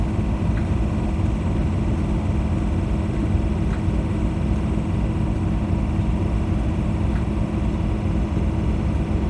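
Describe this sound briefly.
Class 37 diesel locomotive's engine idling with a steady hum.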